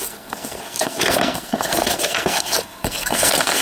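Cardboard box being opened by hand: the tuck flap pulled free and the inner flaps folded back, in scattered scrapes and rustles, with a louder cluster about a second in.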